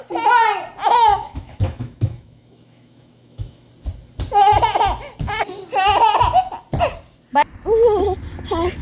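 Baby laughing and babbling in high, breathy bursts, with a gap of about two seconds before the laughter starts again. Near the end a low steady hum comes in under more baby sounds.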